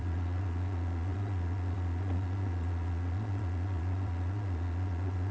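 A steady low hum with faint, steady higher tones above it, unchanging throughout.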